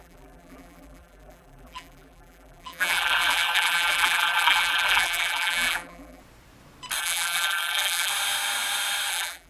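Small electric motor and gearing of a 1962 toy excavator running twice, for about three seconds and then about two and a half, working the grab bucket; a short click comes just before each run.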